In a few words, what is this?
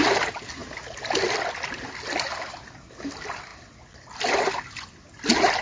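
water lapping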